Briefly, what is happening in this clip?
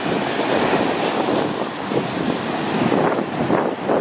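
Surf breaking and washing, with wind buffeting the microphone, and a Sea-Doo jet ski's engine running faintly underneath as it heads out through the waves.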